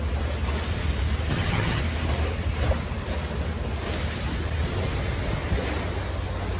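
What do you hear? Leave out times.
Wind blowing over the microphone: a steady low rumble with a rushing hiss above it.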